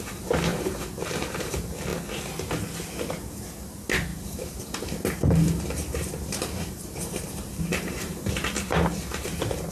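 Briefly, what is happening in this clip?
Hands crushing dry gym chalk blocks, the chalk crumbling and grinding into powder between the fingers.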